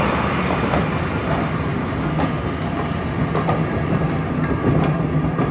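Victorian railway carriages rolling past behind a steam train, their wheels clicking over the rail joints every second or so under a steady rumble, easing slightly as the train draws away.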